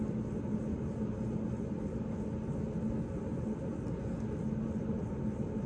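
Steady low hum with an even rushing noise from air conditioning running in the room.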